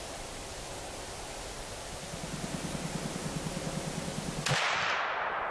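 A single shotgun shot about four and a half seconds in, a sharp crack with a long echo fading away. Before it, over a steady hiss, a fast low pulsing beat starts about one and a half seconds in and carries on after the shot.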